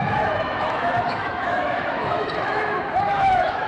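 Live basketball game in a gym: a ball dribbling on the hardwood amid the voices of players and spectators.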